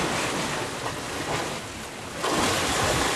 Soundscapes > Nature
Medium Waves Splashing Against Big Stone Wall
Recorded with Zoom H6 XY-Microphone. Location: Agistri / Greece, located 10m above the waves on the stone wall